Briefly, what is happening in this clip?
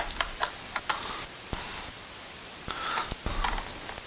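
Hard plastic clicking and knocking as the two halves of a central vacuum hose handle are pressed and worked together by hand.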